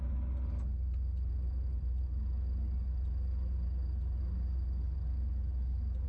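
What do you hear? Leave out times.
Competition winch truck's engine idling, a loud steady low rumble heard from inside the cab.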